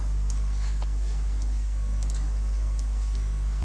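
A few faint, scattered computer mouse clicks over a steady low electrical hum.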